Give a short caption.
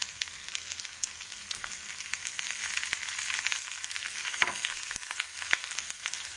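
Whole raw prawns frying in bubbling melted butter with onion in a nonstick frying pan, a steady crackling sizzle. A few sharp clicks stand out.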